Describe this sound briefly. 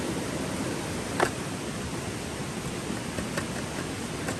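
Steady rush of a river flowing over stones.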